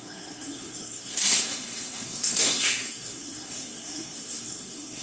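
Plastic packaging wrapped around a new water dispenser being cut and handled: two short, sharp rustling scrapes about a second apart.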